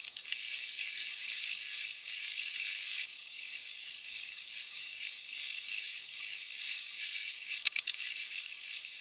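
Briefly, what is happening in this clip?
Kitchen knife edge being sharpened on a 1500-grit diamond stone in a guided sharpener: a faint hissing scrape of steel on the diamond plate that swells and fades from stroke to stroke.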